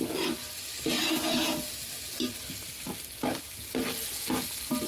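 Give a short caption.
Long metal spoon stirring okra and onion masala in a steel pot: irregular clinks and knocks of the spoon against the pot, with a few longer scrapes, over a faint frying sizzle.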